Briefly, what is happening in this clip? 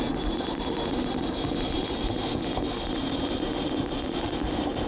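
Water heating in the glass lower bulb of a syphon coffee maker over an alcohol lamp, with a fine rattling crackle of small bubbles.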